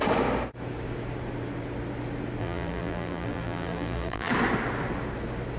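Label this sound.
baseball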